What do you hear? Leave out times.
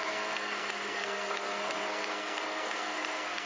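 Car engine and drivetrain droning inside the cabin at road speed.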